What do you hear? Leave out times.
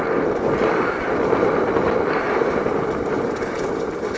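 Muffled, steady rumble of a mountain bike's tyres rolling fast over a leaf-covered dirt trail, mixed with wind rush, with a few faint knocks.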